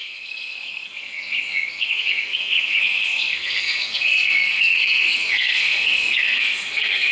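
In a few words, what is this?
birds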